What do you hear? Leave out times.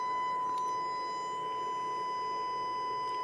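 Steady 1 kHz test tone from a valve (tube) amplifier in triode mode with negative feedback, driven into saturation at about 10% distortion. The tone carries a row of overtones up to the eighth.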